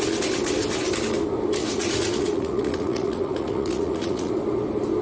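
A small plastic seasoning sachet crinkling and rustling in the hands as it is worked open, in many quick crackles, over a steady low hum.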